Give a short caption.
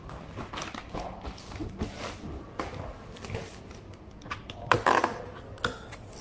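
Gift-wrapping paper rustling and crinkling as it is folded over a large cardboard carton, with irregular handling knocks and a few sharp clicks.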